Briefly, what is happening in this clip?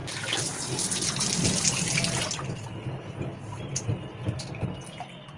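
LG front-loading washing machine tumbling a soaked plush teddy bear: water sloshing in the drum over a steady low motor hum.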